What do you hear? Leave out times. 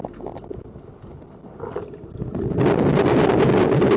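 A scuba diver breathing through a regulator underwater: loud rushes of exhaled bubbles that come and go several times, with quieter stretches between.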